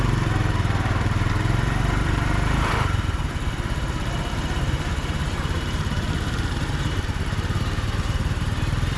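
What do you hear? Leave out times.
Small commuter motorcycle's engine running as it is ridden, heard from the handlebars.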